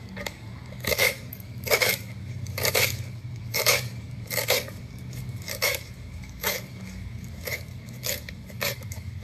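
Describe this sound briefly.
Kitchen knife chopping fresh coriander on a plastic cutting board.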